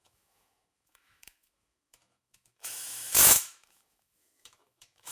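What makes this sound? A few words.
cordless drill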